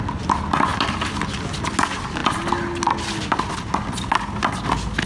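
One-wall handball rally: a quick, irregular series of sharp smacks as the small rubber ball is slapped by hand and bounces off the concrete wall and court.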